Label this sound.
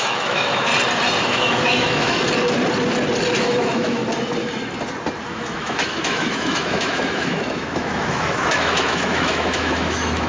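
diesel train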